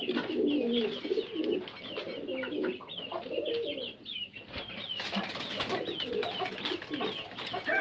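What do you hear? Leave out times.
Domestic pigeons cooing over and over.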